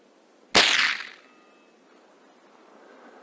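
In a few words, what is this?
gunshot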